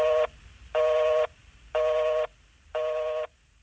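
Telephone busy signal after the line is hung up: a tone beeping about once a second, each beep about half a second long, growing quieter toward the end.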